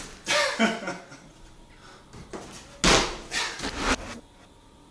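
Climber's body dropping onto a padded bouldering crash mat: several heavy thuds, the loudest about three seconds in.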